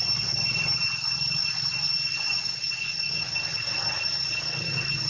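Steady high-pitched insect drone, one unchanging tone with overtones, over a low, even rumble of outdoor background noise.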